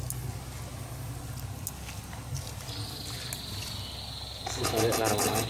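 A few faint scissor snips as hair is cut, over a low steady rumble. About halfway through, a high steady insect drone sets in, and near the end a man's voice sounds briefly.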